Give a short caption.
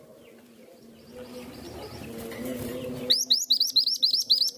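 Mantenan gunung, a small yellow-and-black minivet, singing two quick trills of rapid, high, rising whistled notes.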